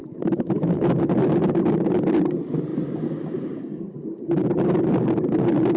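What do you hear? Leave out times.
Scuba diver breathing through a regulator underwater: long rushes of exhaled bubbles alternating with shorter, quieter hissing inhalations, roughly three breaths.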